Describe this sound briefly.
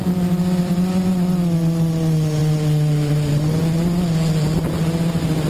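E-flite Blade 350QX quadcopter's brushless motors and propellers, heard from the camera on board: a loud, steady buzzing drone whose pitch shifts up and down several times as the motors speed up and slow down in flight.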